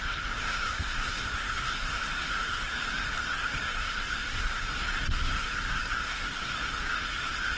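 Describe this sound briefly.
Steady rush of muddy flood water running through a narrow sandstone slot canyon, with a few knocks of feet and gear against the rock.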